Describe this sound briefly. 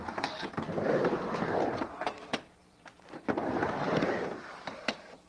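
Skateboard wheels rolling back and forth across a wooden halfpipe ramp.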